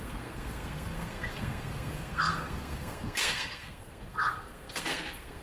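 A crow cawing twice, about two seconds apart, over a low background rumble, with a sharp click between the two caws and another just after the second.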